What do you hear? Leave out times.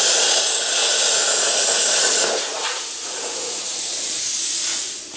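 Handheld plasma cutter cutting steel: a loud, steady hiss of arc and compressed air.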